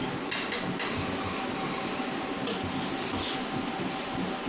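Serving spoon knocking and scraping against the pot as cooked rice pulao is dished out: a few light clicks and scrapes over a steady background hiss.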